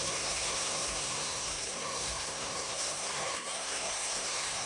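Marinated mutton sizzling loudly and steadily as it hits hot mustard oil and browned onions in an aluminium pot, with a light tap partway through.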